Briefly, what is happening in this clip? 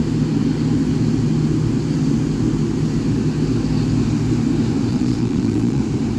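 Boeing 777-9's GE9X turbofan engines running steadily at low thrust as the airliner taxis: an even, unchanging drone with a fainter hiss above it.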